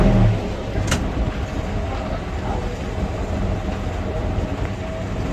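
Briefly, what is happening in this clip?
Urban street traffic noise.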